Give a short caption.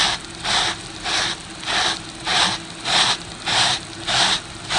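Small stiff plastic bristle brush scrubbing a carpet rug through foamy cleaner.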